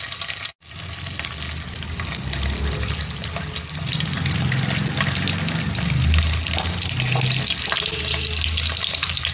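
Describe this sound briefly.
Hot oil sizzling in a non-stick frying pan, with peeled boiled eggs, slit open, frying in it. The steady sizzle breaks off for a moment a few times.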